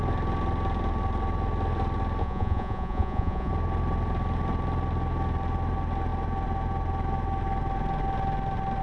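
Helicopter in flight, heard from inside the cockpit: a loud, steady rotor and engine drone with a low rumble, overlaid by two steady high-pitched whining tones.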